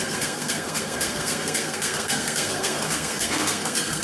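Fine, rapid crackling and sizzling from a hot clay donabe of rice topped with raw wagyu slices, steady throughout.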